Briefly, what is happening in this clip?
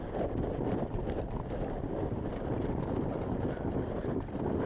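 Sled runners scraping and rattling over packed snow on a fast downhill run, with wind buffeting the microphone.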